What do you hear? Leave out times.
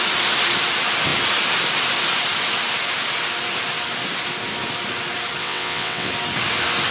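Steady loud rushing, hissing noise of shipboard machinery around a towed-sonar handling winch.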